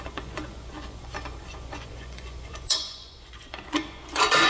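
Ratchet with a 12 mm socket clicking in quick, faint ticks as the motorcycle's exhaust header flange nuts are backed off. A sharp click comes about three seconds in, and a louder knock near the end.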